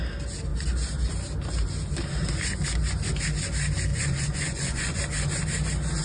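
Fingers rolling a thin coil of air-dry clay back and forth on kraft paper: a rhythmic rubbing and scuffing of skin and clay against paper. The strokes come faster and closer together in the second half.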